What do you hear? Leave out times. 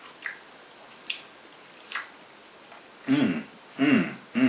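A person breathing through a mouthful of whisky while tasting it.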